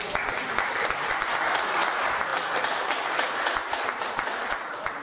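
Audience applauding: many hands clapping together, swelling at once and slowly thinning out near the end.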